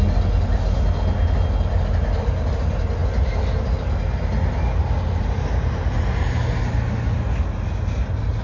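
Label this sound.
train horn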